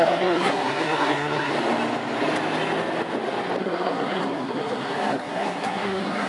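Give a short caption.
Engines of several Classic Hot Rod race cars running together at reduced speed under caution, a steady drone of overlapping engine notes.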